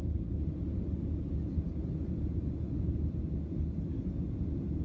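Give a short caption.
Steady low rumble inside the cabin of a Boeing 737-700 climbing after takeoff, from its CFM56-7B turbofan engines and the airflow.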